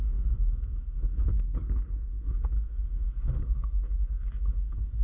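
Off-road vehicle driving slowly over a rough, rocky dirt track: a steady low engine and road rumble with scattered knocks and rattles as it goes over stones.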